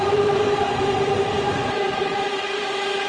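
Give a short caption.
Loaded iron-ore wagons rolling past with a rumble and a steady pitched squeal from the wheels that holds one note throughout.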